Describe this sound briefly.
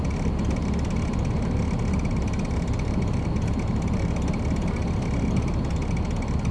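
Caterpillar C13 ACERT diesel engine of a 2009 NABI 40-SFW transit bus running steadily, heard from the rear seat inside the bus.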